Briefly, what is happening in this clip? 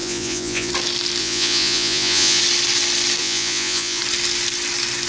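Strips of maple bacon sizzling and crackling in a nonstick frying pan.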